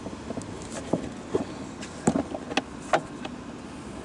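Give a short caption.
A handful of sharp knocks and clicks from hands handling the open plastic hull and wiring of an RC boat, with the brushless motor not running, over a steady faint background noise.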